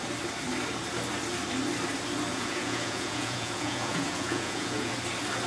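Steady rush of flowing water with a low, even hum beneath it, from the water supply of an engine dyno cell.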